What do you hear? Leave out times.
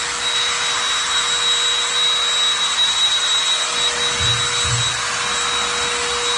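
Electric animal clippers running steadily with a high whine over a buzzing hiss while body-clipping a mammoth jack donkey's coat.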